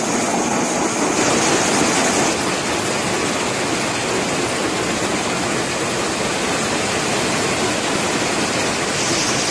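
Steady rushing noise of a running sand-making plant, its belt conveyor and vibrating screens carrying and sifting crushed rock. The hiss brightens briefly about one and a half seconds in and again near the end.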